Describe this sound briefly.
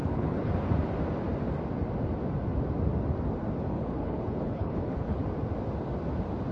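Atlantic surf breaking on a sandy beach: a steady, low rumbling wash of waves with no single crash standing out.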